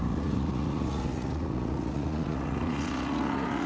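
Formula Offroad race car's engine running hard at high revs under full load as it climbs a steep sand slope, its pitch wavering and rising slightly near the end.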